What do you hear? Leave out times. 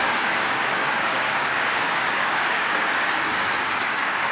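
Steady, even hiss of distant highway traffic.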